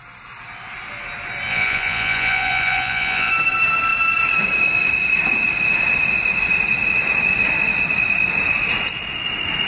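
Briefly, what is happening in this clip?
NYC subway R160A train running out of the station.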